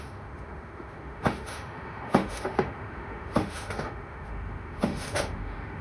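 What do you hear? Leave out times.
Kitchen knife chopping pickled chili peppers on a plastic cutting board.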